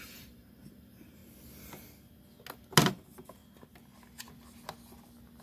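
Hands handling a coffee maker: light rubbing and a few small clicks, with one sharp louder knock about two and a half seconds in.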